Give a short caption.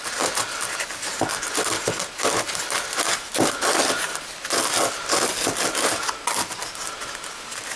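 A slurry-coated crucible being rolled and turned in a plastic tub of dry powder.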